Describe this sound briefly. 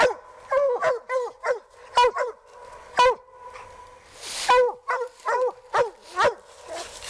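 Blue-ticked hound barking treed at the base of a tree, with about eighteen short, loud barks in quick succession, often two or three close together. This is a hound's tree bark, the sign that it has game treed.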